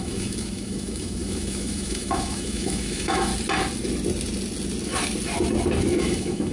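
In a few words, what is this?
spatula in pan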